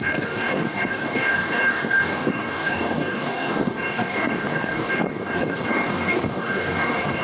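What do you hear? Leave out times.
Via Rail passenger train of stainless-steel Budd cars rolling slowly past at close range, wheels clicking over the rail joints, with a steady high-pitched whine of several tones held throughout.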